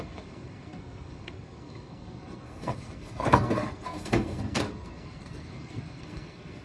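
Handling noise: a short run of knocks and clatter between about two and a half and four and a half seconds in, loudest at the first, over a faint steady background.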